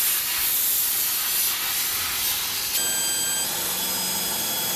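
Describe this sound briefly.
Car body-shop noise in a run of cuts: welding and grinding on steel body parts give a loud, steady hiss.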